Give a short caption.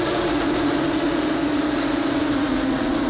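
Babybeast v2 brushless motors spinning 6-inch propellers on a small FPV racing quadcopter, recorded close by its onboard camera.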